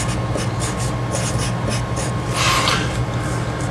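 Felt-tip Sharpie marker writing on paper: a run of short faint strokes, then a longer scratchy stroke about two and a half seconds in.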